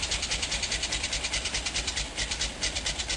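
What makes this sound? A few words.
radial engine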